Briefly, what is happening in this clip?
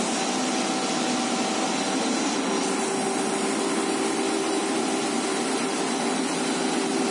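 Industrial processing-line machinery running steadily: a constant motor hum with several steady tones over a loud, even mechanical noise.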